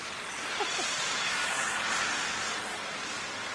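Busy city road traffic: a steady wash of passing cars and trucks, swelling louder as something passes in the middle and then easing off.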